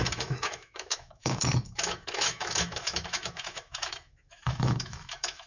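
Metal clinks and rattles of a tubular spark plug wrench worked on the spark plug of a small petrol generator as the plug is unscrewed, with sharper knocks about one and a half seconds and about five seconds in.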